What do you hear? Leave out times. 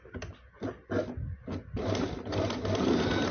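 A domestic electric sewing machine, with a run of light clicks and knocks as the fabric and strap are set under the presser foot.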